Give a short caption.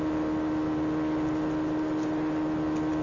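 Boeing 737 cabin noise heard from a window seat beside the engine: the turbofan's steady drone with a strong held hum and rushing airflow while the airliner climbs.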